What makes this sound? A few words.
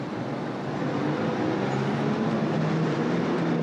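traffic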